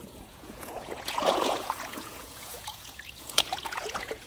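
Water sloshing and trickling as it is stirred, with a louder swell of water sound about one and a half seconds in and a sharp click a couple of seconds later.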